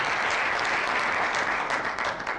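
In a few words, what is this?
applause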